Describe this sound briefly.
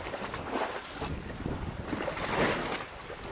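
Shallow sea water splashing and sloshing around people wading and swimming, with wind buffeting the microphone.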